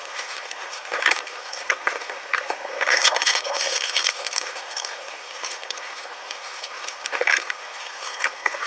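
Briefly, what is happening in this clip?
Small scissors snipping black paper, with paper rustling and crinkling as cut pieces are handled, and a few sharp clicks scattered through.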